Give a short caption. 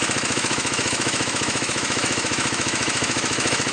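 1971 Briggs & Stratton 2 hp single-cylinder four-stroke mower engine restarting after stalling with the choke not fully open: it catches in two short bursts with brief dropouts.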